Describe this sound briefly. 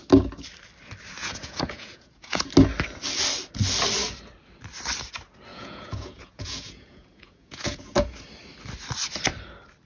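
Packaging being handled and torn: irregular bursts of crinkling and tearing with short pauses between them.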